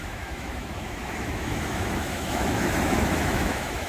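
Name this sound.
ocean waves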